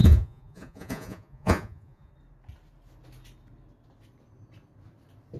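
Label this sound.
knock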